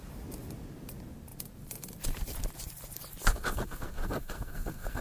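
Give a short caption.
Low wind rumble on the microphone.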